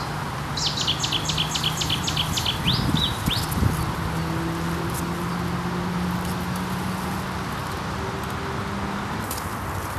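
A small songbird sings one quick phrase: a run of about eight sharp, descending notes followed by a couple of rising notes, lasting about three seconds and ending about three and a half seconds in. Under it runs a steady background hiss and a low, even drone.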